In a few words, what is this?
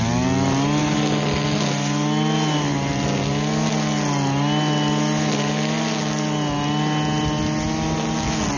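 brushcutter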